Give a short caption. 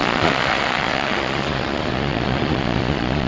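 Ocean surf breaking and washing up a beach.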